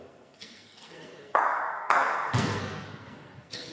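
Bocce balls striking on an indoor court: two loud, sharp knocks about half a second apart, some one and a half seconds in, each ringing briefly, then a lighter knock near the end.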